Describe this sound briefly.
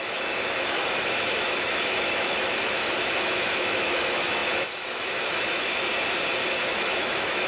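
Steady hiss and hum of glassworks machinery: a rotary glass-forming machine running with its ring of gas burners lit.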